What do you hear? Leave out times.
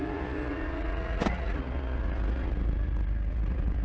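Porsche GT4 Clubsport's flat-six engine at full throttle in sixth gear, heard from inside the cockpit, its note climbing steadily as the revs rise toward about 6,000 rpm.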